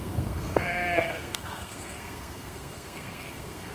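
A sheep bleating once, a short wavering call about a second in, over a low rumble of wind on the microphone.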